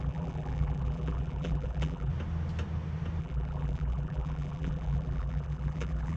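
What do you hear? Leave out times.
A steady low hum runs throughout.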